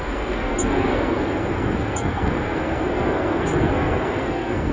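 Jet airliner departing, its engines a steady, loud broad roar, with wind rumbling on the microphone.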